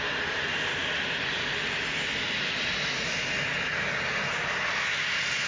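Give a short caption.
Twin Pratt & Whitney Canada PW545B turbofan engines of a Cessna Citation XLS business jet running at taxi power close by: a steady jet hiss with high whining tones.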